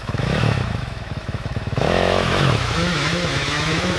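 Dirt bike engine revving in bursts, the revs climbing twice, then holding a steadier, wavering pitch near the end.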